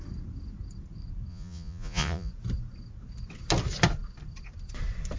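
A few sharp clicks and knocks from handling a plastic box fan and its controls while it fails to turn on, with no fan motor running. A faint high chirp repeats evenly in the background.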